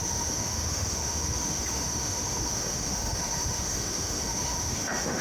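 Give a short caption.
Steady, high-pitched chorus of insects droning without a break, with a few faint clicks.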